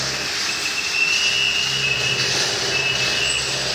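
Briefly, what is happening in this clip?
CNC machining center running a cutting program: a steady machine hum and workshop noise.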